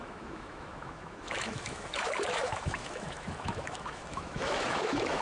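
Water splashing and sloshing in a shallow river: near quiet at first, then irregular splashes starting about one and a half seconds in and growing louder near the end.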